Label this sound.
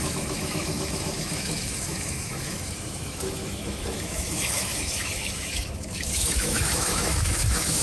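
water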